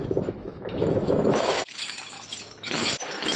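Heavy steel tractor tire chains being dragged and dropped onto concrete. A rough scraping and rattling of links for the first couple of seconds, then a string of sharp metallic clinks and clanks, about two a second.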